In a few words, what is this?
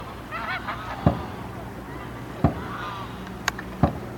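paddle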